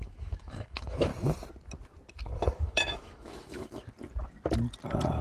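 Eating sounds: people slurping ramyun noodles and broth from bowls, with chopsticks and spoons knocking against the dishes. About three seconds in there is one short, ringing clink of metal.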